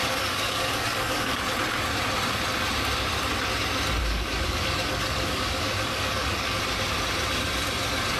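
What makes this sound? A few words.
carpet cleaning machine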